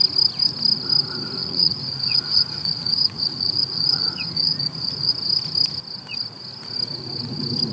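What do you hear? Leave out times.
Crickets stridulating.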